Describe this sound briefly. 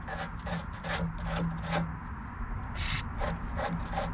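Aerosol can of Liquid Wrench penetrating oil hissing in short sprays into a tractor loader's hydraulic quick-coupler sockets.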